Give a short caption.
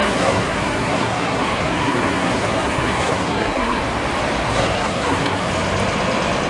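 Steady street traffic noise: engines running and cars passing close by, with a continuous low rumble.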